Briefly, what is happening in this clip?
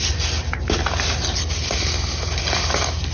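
Hands crushing and crumbling soft chalky blocks into loose powder: a steady gritty rustle broken by sharp crunches and snaps, a few of them much louder than the rest, over a faint low hum.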